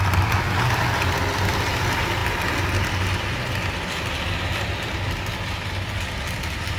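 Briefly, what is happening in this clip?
Bachmann HO scale Alco S2 model locomotive running on its track with three grain cars in tow: the electric motor whirs and the wheels roll with faint clicks over the rails.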